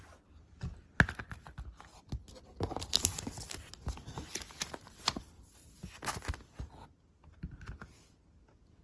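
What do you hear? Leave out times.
Handling of a tempered-glass screen protector and its plastic packaging: irregular rustling, tearing and crinkling of film, with small clicks and taps.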